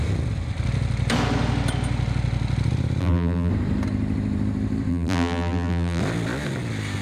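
Motorcycle engines running and revving loudly. The engine sound changes abruptly about every two seconds, with a brief rise and fall in pitch near the end.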